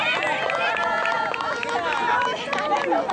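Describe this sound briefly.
Many children's voices talking and calling out at once, overlapping and high-pitched.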